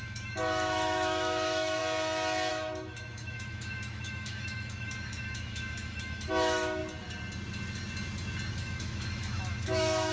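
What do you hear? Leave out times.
BNSF freight diesel's air horn sounding the grade-crossing signal (long, long, short, long) as the train approaches, over the low rumble of its engines.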